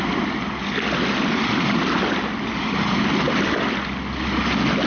Rostrevor, Northern Ireland - Tide Going Out
Recorded with a pair of DPA 4060s and a Marantz PMD661